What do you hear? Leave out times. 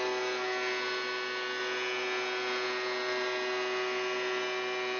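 DeWalt DW735 thickness planer with a spiral cutterhead running with a loud, steady motor whine.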